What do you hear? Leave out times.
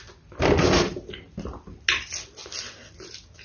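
Hands peeling mandarin oranges, the rind tearing and the skin rustling in short, irregular bursts.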